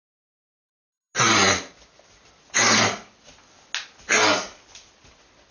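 A dog coughing: three harsh, loud coughs about a second and a half apart, after a silent start.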